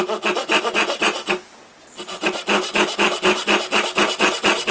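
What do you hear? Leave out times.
Japanese pull saw cutting a dovetail in coigüe.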